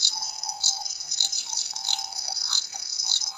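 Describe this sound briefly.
Steady, evenly pulsing chorus of insect and bird calls.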